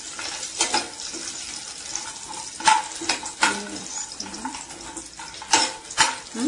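Cashews and almonds frying in a metal pan, stirred with a steel spoon: a light sizzle under the spoon's scrapes and sharp clicks against the pan, which come every second or so at irregular times.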